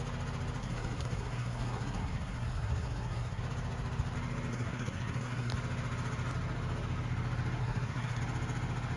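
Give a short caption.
A steady mechanical hum, a motor running continuously at constant speed with a low tone.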